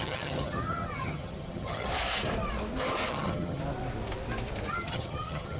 Varanasi Junction, maa surge balika intermediate collage, Railwayganj Colony, Varanasi, Uttar Pradesh, India - train leaving Varanassi
Varanassi Junction train station, waiting in train to leave